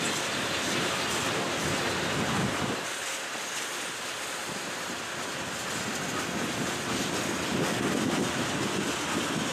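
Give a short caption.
Freight cars of a mixed freight train rolling past.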